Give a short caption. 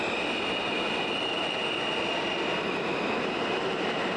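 New York City subway trains, including R160A cars, running through an underground station: a continuous loud rumble of wheels on rail and traction motors.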